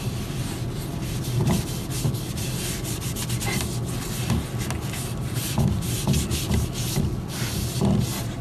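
A damp cloth rubbed in irregular strokes over a bare, sanded wooden TV base, wetting the wood to preview its finish, with a few light knocks as the base is handled.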